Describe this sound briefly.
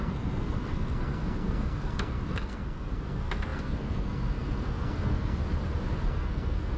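Moving walkway running in a tiled underground passage: a steady low mechanical rumble, with faint scattered clicks over it.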